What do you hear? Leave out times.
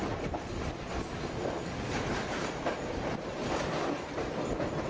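Passenger train running along the line, heard from on board through an open window: steady rolling rumble with wheels clacking irregularly over the rail joints.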